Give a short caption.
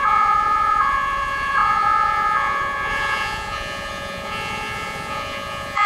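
German two-tone fire brigade sirens (Martinshorn) on a column of fire vehicles driving past, each switching back and forth between a high and a low note.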